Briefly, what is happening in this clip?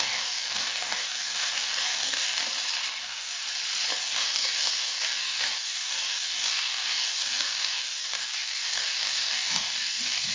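Beef and julienned vegetables sizzling steadily in an oiled wok.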